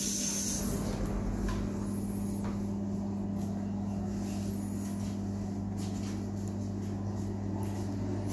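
Steady low electrical hum, with faint high squeaks about two and five seconds in.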